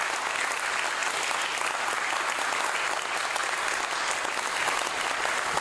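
Church congregation applauding steadily.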